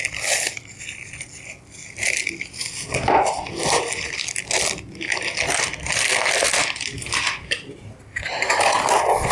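Plastic packaging (bubble wrap and a zip bag) crinkling and rustling in the hands in short, scattered bursts. Near the end it turns to louder, denser rustling as a cardboard box is handled.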